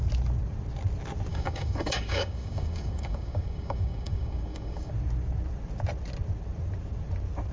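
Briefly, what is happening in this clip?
Scattered light metallic clicks and clinks of hand tools and parts being handled under the hood.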